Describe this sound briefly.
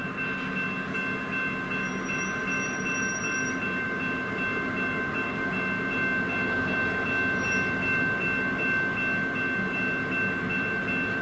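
Diesel locomotive running, a steady high whine held over its engine rumble, growing gradually louder as it nears, with a few faint clicks from the wheels.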